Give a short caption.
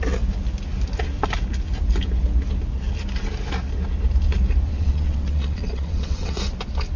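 A person chewing a mouthful of burger with mouth open, giving many small irregular wet clicks and smacks over a low steady hum.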